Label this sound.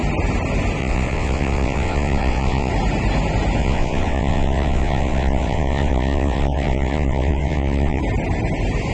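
train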